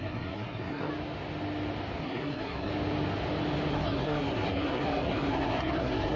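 WAP-4 electric locomotive pulling a passenger train slowly away from a platform, its running noise growing steadily louder as it draws past. A low hum pulses about twice a second throughout.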